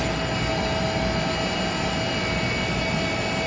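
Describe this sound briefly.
Commercy Soudure PM 250 welding positioner's electric drive running, slowly turning its three-jaw chuck.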